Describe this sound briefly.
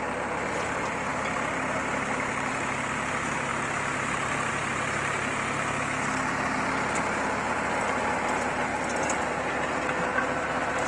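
Swaraj 744 XT tractor's three-cylinder diesel engine running steadily under load as it drives a rotavator from the PTO at 540 RPM, with the tiller's spinning blades churning through the soil.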